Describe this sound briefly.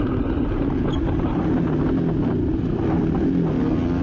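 Motorcycle engine running at road speed with heavy wind noise on the microphone.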